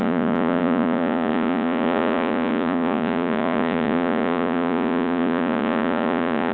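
Peugeot 106 Rallye's four-cylinder engine heard from inside the cabin, pulling hard at high revs. The revs climb steadily, drop sharply with an upshift about two and a half seconds in, then climb again.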